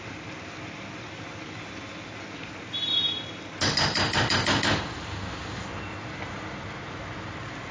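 A quick run of about seven ringing taps, some six a second and lasting about a second, halfway through: a spatula knocked against the rim of a cooking pan, over a steady low hiss.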